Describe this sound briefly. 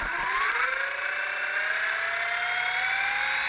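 Motor of a model Hurricane aircraft running up on the ground, its whine climbing slowly in pitch.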